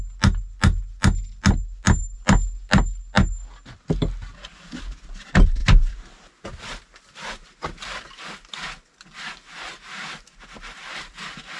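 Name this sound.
hammer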